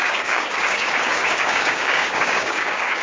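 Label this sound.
applause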